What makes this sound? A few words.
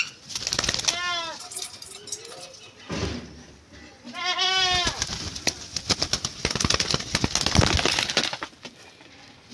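parakeet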